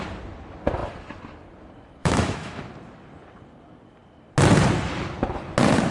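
Aerial firework shells bursting: four loud bangs about one to two seconds apart, with a weaker one about half a second in, each dying away over a second or so.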